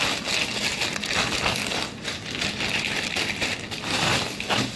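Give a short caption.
Plastic rustling and crinkling in irregular bursts from hands handling parts close to the microphone, with short quieter pauses between bouts.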